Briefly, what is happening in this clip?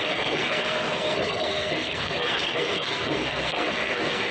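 Murukku deep-frying in hot oil in a steel kadai.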